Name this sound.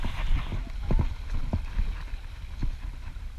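shore waves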